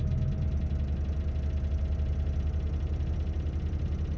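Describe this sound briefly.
A Tadano all-terrain crane's diesel engine running steadily, heard from inside the operator's cab, its pitch dipping and rising a little as the hoist is worked to lower a load.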